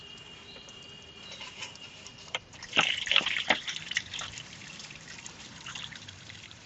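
Old, rusty coolant running out of a car radiator's opened drain into a plastic-lined strainer. A burst of clicks and splashes about two and a half to four and a half seconds in marks the drain being worked open and the flow starting, followed by a steady trickling.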